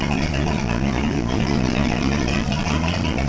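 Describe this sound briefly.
1974 Century Resorter's 302 Ford V8 inboard running loud with no mufflers.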